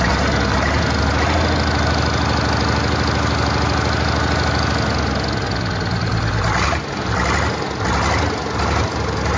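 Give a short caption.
Freshly overhauled MAN D0826 inline-six diesel engine running on a test stand on its first start after a full rebuild.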